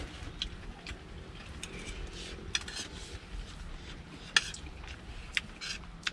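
A metal spoon clinking and scraping against a plate while someone eats, in scattered light clicks, one sharper clink a little past four seconds in.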